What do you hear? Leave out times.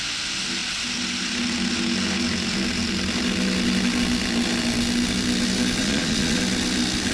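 Tractor engine running steadily.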